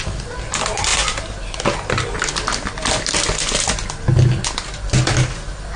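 Thin clear plastic food tray crinkling and clicking in a run of bursts as dumplings are pulled out of it and set into a bamboo steamer basket, starting about half a second in and easing off near the end.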